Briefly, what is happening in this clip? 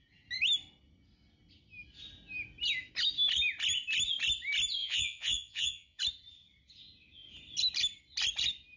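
Male Javan myna singing: long bouts of fast, chattering runs of sharp repeated notes, broken by short pauses and a few separate calls.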